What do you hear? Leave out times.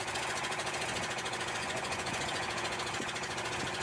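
A fishing boat's engine running steadily, heard close by under wind and sea noise, with a few knocks over it.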